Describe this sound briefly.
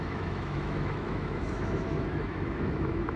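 Car engine and road noise, steady while the car waits.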